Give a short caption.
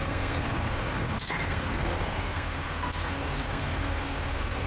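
A few light metallic clinks as brake pads are handled and fitted against the caliper bracket, over a steady background hiss.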